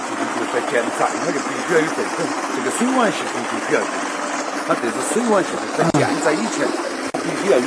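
Water gushing out of a stone outlet and splashing into a narrow stone channel, a steady rushing splash. The outlet is fed by the village's underground water channels. Faint voices are heard under it.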